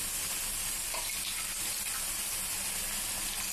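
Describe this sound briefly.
Onion-tomato masala sizzling steadily in a kadai on the stove as water is cooked into it.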